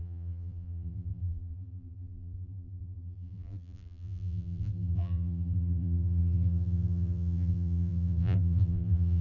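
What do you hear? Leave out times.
Exhaust drone of a Ram 1500 pickup fitted with an MBRP aftermarket muffler, heard from inside the cabin during normal driving.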